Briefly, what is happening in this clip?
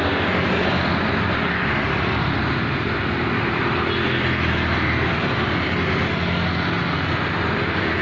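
Road traffic: vehicles driving past in a steady stream.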